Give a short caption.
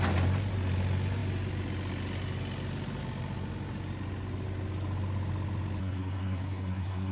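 Hitachi ZX30U-5A mini excavator's diesel engine running steadily while the machine tracks and works its boom.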